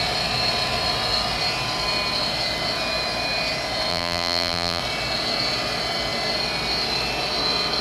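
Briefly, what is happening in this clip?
Vintage Armstrong gas furnace running steadily: its draft inducer motor and blower fan make a constant whirring hum with a steady high whine.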